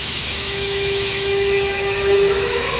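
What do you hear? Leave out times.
A Seoul Metro Line 7 electric train pulling away.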